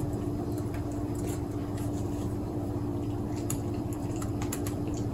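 Typing on the System76 Oryx Pro laptop's keyboard: soft, irregular key clicks over a steady low hum.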